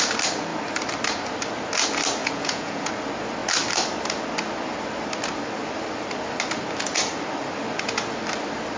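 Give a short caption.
A stickerless QiYi MoFangGe Master Pyraminx plastic puzzle being turned by hand.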